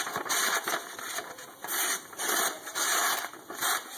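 Sharp knife blade slicing through a newsprint store flyer, with a papery hiss and crackle at each cut and rustle from the sheet, about two strokes a second. It is a cut test of the blade's edge sharpness.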